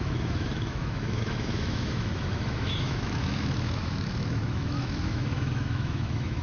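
Busy street ambience dominated by the steady low engine noise of motor traffic running along the street, with a brief faint high tone about two and a half seconds in.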